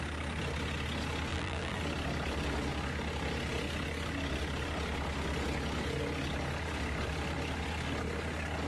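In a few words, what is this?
wood chipper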